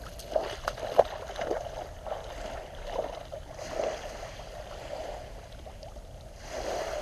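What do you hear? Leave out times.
Shallow seawater sloshing and lapping with scattered small splashes, over a steady low rumble.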